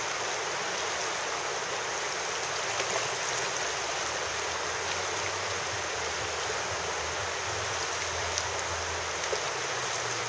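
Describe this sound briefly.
Steady rush of river water flowing over a shallow, stony bed, with a few faint clicks.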